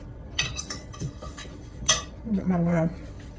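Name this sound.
cutlery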